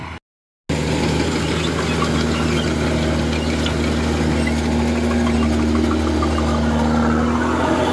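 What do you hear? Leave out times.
Kubota DC-105X rice combine harvester running steadily under load as it cuts and threshes, its diesel engine giving a constant low drone.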